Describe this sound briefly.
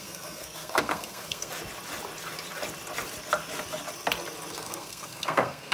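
Tap water running into a kitchen sink while a toothbrush scrubs a soapy circuit board.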